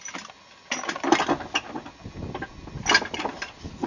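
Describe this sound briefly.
Draft horse harness rattling and clinking.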